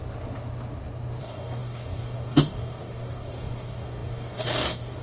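Close-up eating sounds of someone eating from a small bowl with chopsticks: one sharp click about halfway through and a short noisy burst near the end, over a steady low electrical hum.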